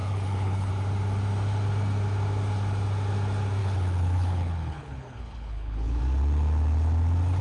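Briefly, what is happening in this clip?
CAT D6R XL bulldozer's diesel engine running loud and steady while the dozer pushes dirt with its blade.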